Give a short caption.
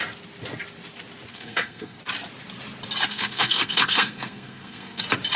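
Hand tools and metal hardware clicking and clinking in several dense bursts.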